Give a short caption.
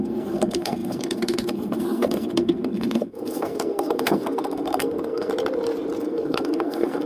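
Scattered light clicks and taps of plastic and metal parts as the engine's rubber intake air tube is pushed into place by hand and its hose clamp is tightened with a screwdriver, over a faint steady hum.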